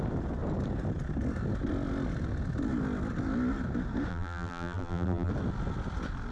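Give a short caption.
Dirt bike engine being ridden, its note rising and falling again and again as the throttle is opened and eased off.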